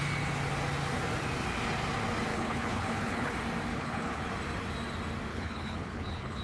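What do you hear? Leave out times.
Airbus A330 airliner's jet engines on landing approach.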